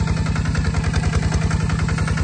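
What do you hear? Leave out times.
Kubota ZT155 walking tractor's single-cylinder diesel engine running steadily under load while pulling a plow through dry soil.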